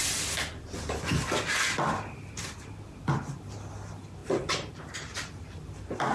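Cardboard box flaps opened with a brief rustle, then instant soup cups lifted out and set down on a wooden table with several light knocks, the loudest about two seconds in and again near the end.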